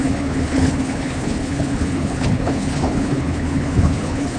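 A boat engine running steadily, under wind buffeting the microphone and the hiss of choppy water, with a dull thump about three and a half seconds in.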